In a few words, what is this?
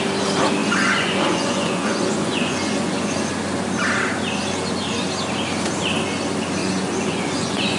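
bird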